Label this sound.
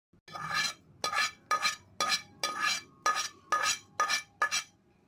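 spoon on pan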